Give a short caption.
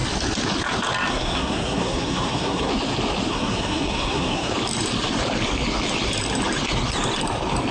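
Steady rush of river water pouring over a small spill.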